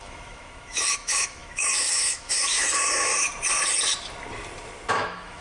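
Aerosol carburetor cleaner sprayed through its thin extension straw into a lawn mower carburetor's jet, in about five short hisses over three seconds, forcing cleaner through the idling circuit to clear a clog. Near the end come two sharp knocks, the loudest sounds.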